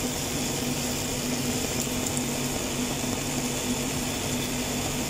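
A steady low motor hum with a faint even hiss over it.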